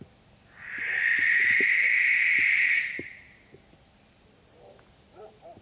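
Barn owl giving one long, harsh, hissing screech of about two and a half seconds, starting about a second in.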